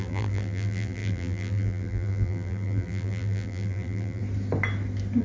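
Wooden rolling pin rolling out paratha dough on a round stone board, with light repeated knocks and clatters as it moves, then a sharper clink about four and a half seconds in. A steady low hum runs underneath.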